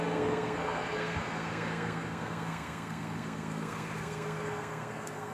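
Steady low rumble of distant motor noise, with a faint hum underneath.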